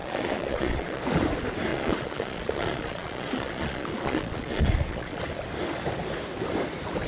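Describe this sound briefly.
Water rushing and sloshing around the legs of someone wading across a shallow river, over the steady flow of the current.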